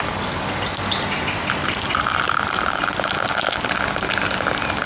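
Hot tea being poured from a small pot into a wooden kuksa cup. The stream starts about two seconds in and runs for a couple of seconds.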